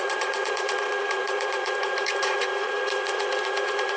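Kitchen knife chopping courgette into chunks on a wooden chopping board: quick, even taps, about seven or eight a second, over a steady faint hum.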